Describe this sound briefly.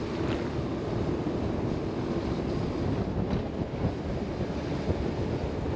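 BMW R 1150 RS boxer-twin engine running on the move, its pitch rising and falling gently with the throttle, under a steady rush of wind on the microphone.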